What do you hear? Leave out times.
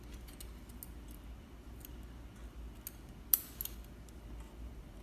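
Metal tweezers clicking and scraping against the metal looper parts inside a Juki MO-6700DA serger while fishing for a threading wire. Light scattered clicks.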